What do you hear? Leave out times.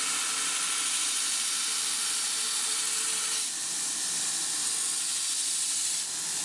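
Belt grinder running full speed with a worn 36-grit belt, grinding the tang of an 80CrV2 steel knife blade: a steady hiss and whine of steel on abrasive belt. Its tone changes abruptly a few times as the pressure shifts.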